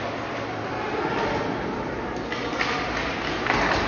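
Echoing ice-rink game ambience: indistinct spectator voices over a steady hall din, with a few sharp knocks of stick and puck on the ice in the second half.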